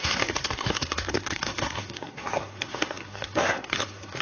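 Plastic bag of desiccated coconut crinkling and rustling as it is handled and shaken out over a bowl, with irregular crackling all through.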